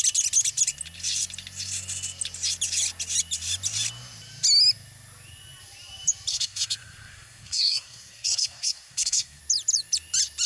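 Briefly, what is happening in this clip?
Sogon (brown-throated sunbird) giving sharp, high 'cuit cuit' chirps.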